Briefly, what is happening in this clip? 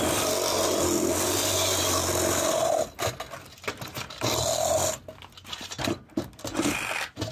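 Cordless angle grinder cutting through the copper tube bends of an aluminum-finned coil, salvaging the copper for scrap.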